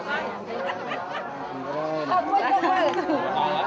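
Several people chattering over one another, with one voice rising louder a little past halfway through.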